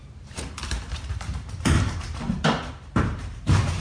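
A scattered series of short knocks and clicks, about six in four seconds, the louder ones in the second half.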